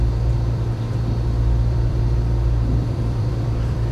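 Steady low hum of room noise with no speech, and one brief sharp sound near the end.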